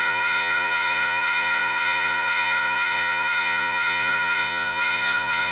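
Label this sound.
crossing bell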